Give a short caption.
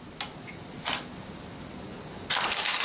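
Baking paper crinkling and rustling as it is pressed and folded into a baking tin.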